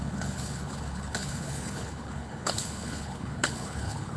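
Steady low rumble with a few short, sharp clicks, about one and a half, two and a half and three and a half seconds in; the sound cuts off abruptly near the end.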